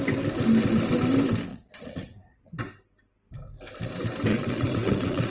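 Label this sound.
sewing machine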